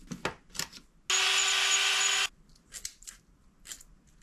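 A small electric power-tool motor whirs steadily at one pitch for just over a second, starting about a second in and cutting off abruptly. Light clicks of small metal and plastic parts being handled come before and after it.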